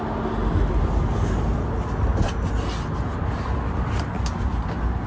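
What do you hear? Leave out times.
A steady low rumble and hum with a faint constant tone, broken by a few light clicks and knocks of handling.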